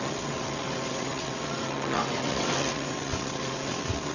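A steady machine hum with an even hiss, like a motor running without a break, with two soft low bumps late on.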